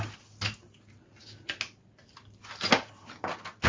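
Pages of a glossy magazine being handled and turned open: several short paper rustles and crackles spread through the few seconds.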